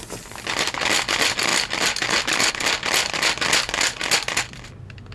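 Colored pencils rattled in a plastic cup: a rapid run of rattling strokes, about four a second, starting about half a second in and stopping shortly before the end.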